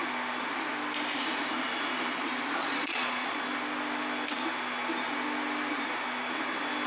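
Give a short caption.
Steady machine whir throughout. Over it, a wooden straightedge and blade work on the glass heat bed to trim the MonoKote film.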